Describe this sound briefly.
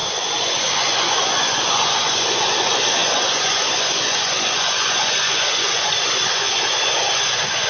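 Steady outdoor insect drone: a constant high-pitched whine over an even hiss.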